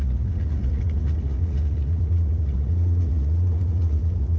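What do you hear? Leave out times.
Vehicle engine running as it drives.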